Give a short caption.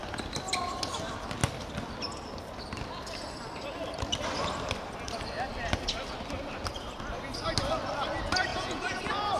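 Players shouting and calling out during a football game on an outdoor hard court, with repeated thuds of balls being kicked and bouncing on the court surface.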